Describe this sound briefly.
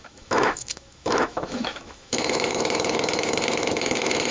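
Scattered small metal clicks and taps as a copper tube rivet and discs are handled and set.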